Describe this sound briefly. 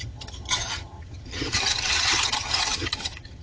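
Someone eating crunchy Taco Bell cinnamon twists.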